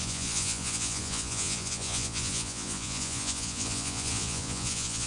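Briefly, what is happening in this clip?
A camp chair burning in an open fire: dense, continuous crackling and popping over a steady rush of flames.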